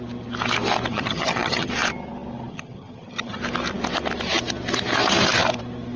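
Hollow plastic toy pig cracking and crunching as a car tyre rolls over it, in two bouts of crackling about a second and a half each, the second louder, over a low steady hum.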